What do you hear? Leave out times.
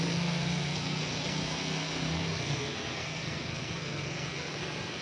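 Steady rain hissing on a wet street, with passing traffic.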